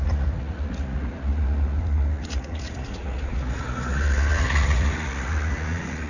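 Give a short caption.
Street traffic with a constant low rumble, and one car passing, swelling and fading, late on. Faint clicks of a cat chewing wet food come through now and then.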